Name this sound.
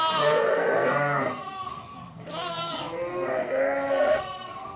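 lamb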